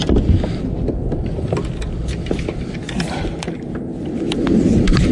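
Handling noise from a baitcasting rod and reel in a kayak: one sharp knock about a third of a second in, then scattered light clicks and ticks, over a steady low rumble.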